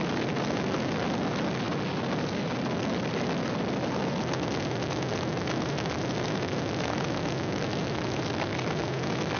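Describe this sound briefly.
Fireworks grand-finale barrage: bursts and crackle so dense that they run together into one loud, steady noise with no gaps.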